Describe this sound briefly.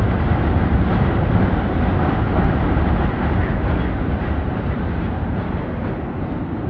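Trams running on street tracks with road traffic.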